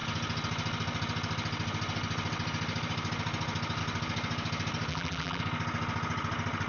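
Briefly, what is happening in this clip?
A small engine on a wooden fishing boat running steadily at an even speed, an unbroken hum that neither rises nor falls.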